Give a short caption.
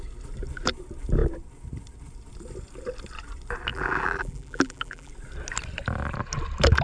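Water sloshing and gurgling around an underwater camera near the sea surface, with scattered knocks and clicks of the camera being handled.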